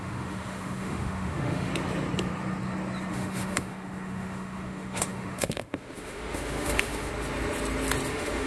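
A knife cutting fleshy aloe vera leaves from the plant, a few short sharp snaps, over a steady motor-like hum that changes pitch about five and a half seconds in.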